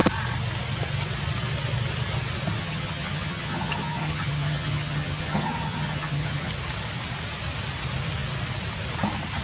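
Steady outdoor background noise: an even hiss with a low hum underneath and a few faint clicks.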